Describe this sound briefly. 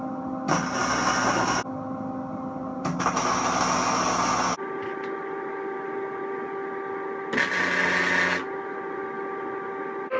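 Electric arc welding on steel plate.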